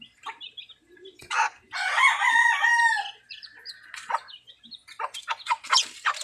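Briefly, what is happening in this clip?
Silver Sebright bantam hen clucking in many short, sharp notes while her chicks peep in thin, high calls.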